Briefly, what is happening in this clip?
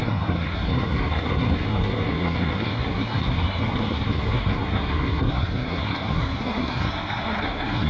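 Wind buffeting the microphone of a camera worn by someone riding an e-mountain bike, over a steady rushing from the bike's plus-size tyres rolling on wet asphalt.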